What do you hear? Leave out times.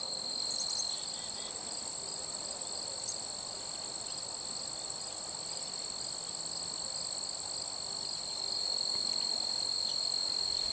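Continuous high-pitched insect trilling, cricket-like, steady and unbroken throughout.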